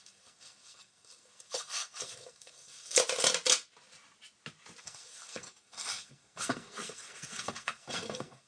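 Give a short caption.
A small mailed package being torn open by hand: irregular bursts of tearing and rustling packaging.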